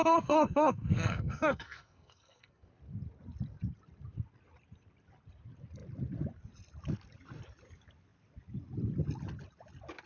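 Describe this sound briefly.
Seawater sloshing and lapping against the hull of a small boat, in irregular low bursts.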